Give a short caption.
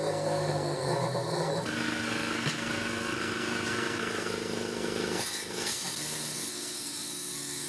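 Coats tire changer mounting a stretched 225/45-15 tire onto a 15x9 wheel: the machine's motor hums, its pitch rising and falling as it works.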